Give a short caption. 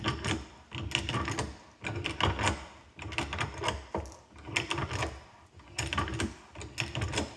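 Ratcheting hand pipe threader clicking as its handle is worked back and forth, the die cutting threads on 1/8-inch pipe.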